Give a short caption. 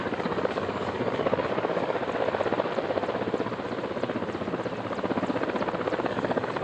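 Helicopter rotor running steadily, a constant chopping drone that does not let up.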